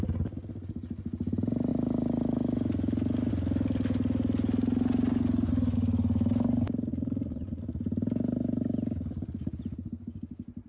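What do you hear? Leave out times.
Homemade buggy's 110cc petrol engine running under load over rough dirt, revving up and easing off several times.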